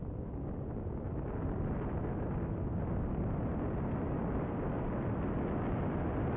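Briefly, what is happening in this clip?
Loud, steady rumble of wind buffeting the microphone and road noise from a vehicle moving along a dirt road.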